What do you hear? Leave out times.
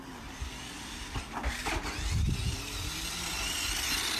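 Tamiya Comical Avante electric RC buggy running on a concrete path and over ramps: its motor and gears whine, rising and falling with the throttle, over tyre noise, with several sharp knocks as it lands.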